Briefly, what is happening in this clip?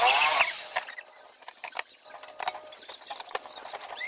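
Cordless drill driving screws into an aluminum window frame in three main short bursts, its motor pitch rising and falling, with clicks and knocks of the aluminum profiles being handled in between.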